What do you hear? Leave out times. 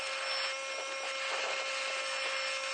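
Shop vacuum running with a steady motor whine and a rush of air as it sucks debris off a truck cab's floor.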